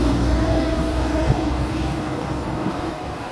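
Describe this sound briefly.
Motor traffic passing on a busy multi-lane road, heard from a moving bicycle.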